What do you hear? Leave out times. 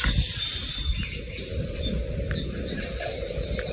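Domestic tabby cat purring softly while its belly is stroked, with faint high chirps in the background.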